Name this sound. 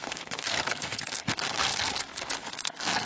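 plastic bag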